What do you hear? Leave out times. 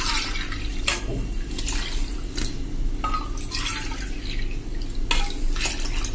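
Buttermilk being poured from a clay pot into a metal measuring cup and tipped into a pan, heard as a series of short liquid splashes and drips over a steady low hum.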